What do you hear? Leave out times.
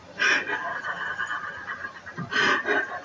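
A woman laughing silently.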